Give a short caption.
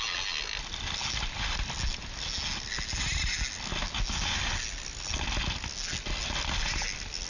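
A Shimano Exsence 3000 spinning reel being cranked in uneven bursts while a hooked fish is reeled in, with knocks, clicks and rubbing of hands and rod close to a body-mounted camera microphone.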